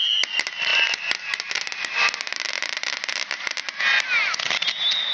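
Rapid-fire aerial fireworks (a renpatsu barrage) going off in quick succession, many sharp bangs and crackles, thickest in the middle. Over them, high whistles slide slowly down in pitch, one fading out early on and another starting near the end.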